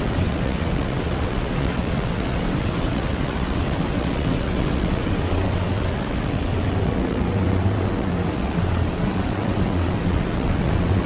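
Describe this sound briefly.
Fast Himalayan mountain river, the Mandakini, rushing over boulders: a steady roar of white water.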